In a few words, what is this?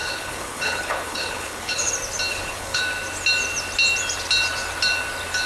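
level crossing bell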